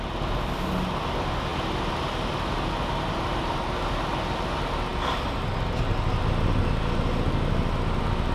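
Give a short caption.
Cab interior of a 2021 Freightliner Cascadia semi truck, with its diesel engine and road noise running steadily.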